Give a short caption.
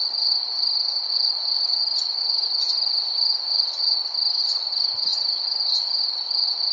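Crickets trilling in a steady, unbroken high-pitched chorus, with scattered sharp higher ticks through the first two-thirds.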